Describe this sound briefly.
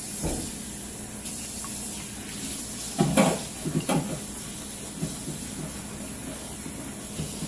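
Person eating noodles from a bowl with chopsticks: soft slurping and eating sounds.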